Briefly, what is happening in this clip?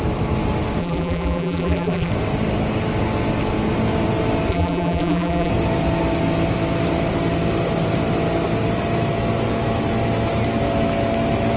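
Boat engine running steadily off-screen.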